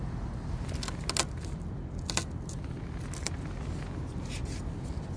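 Uncooked rice grains dropped from a hand onto a slatted wooden bench, giving scattered small ticks over a steady low outdoor rumble.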